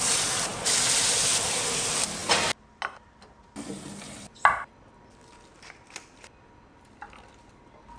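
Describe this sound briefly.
Pots, pans and utensils clanking in scattered short knocks on a gas hob.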